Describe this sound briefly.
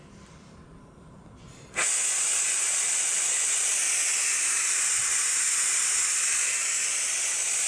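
Air hissing through the vacuum supply of a compact sponge vacuum gripper pad as the vacuum is switched on to hold a workpiece.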